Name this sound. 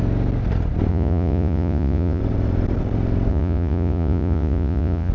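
motorcycle engine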